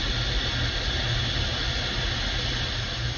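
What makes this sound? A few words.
fan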